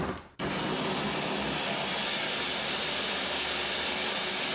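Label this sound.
blender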